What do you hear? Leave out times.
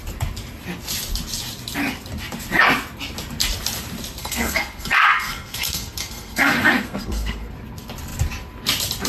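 Pomeranian barking during a chase game: a few short, loud barks spread out, with quieter yips between them. Faint tapping and scuffling of paws on the hardwood floor between the barks.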